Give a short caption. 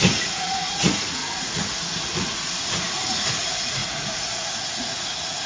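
Leeds-built steam traction engine running: a steady hiss of steam with regular knocks from its motion.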